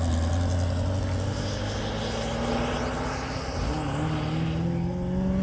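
Engine of a 1975 International pickup pushing a land speed race car off the start line. From about three and a half seconds in, an engine's pitch rises steadily as it gathers speed.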